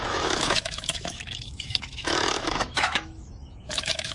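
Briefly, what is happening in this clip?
Wet cement mix being scraped and smoothed by hand with small tools: a run of short, wet scraping and slopping bursts with a few sharp clicks, over a low steady hum.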